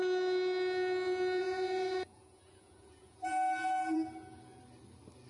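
EMU local train horn: one long steady blast that cuts off abruptly about two seconds in, then a short blast about a second later. After that, the low running rumble of the approaching train.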